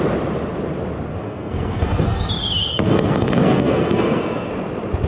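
Aerial fireworks shells bursting, with low rumbling booms throughout. About two seconds in, a whistle falls in pitch and is followed by a quick run of sharp bangs.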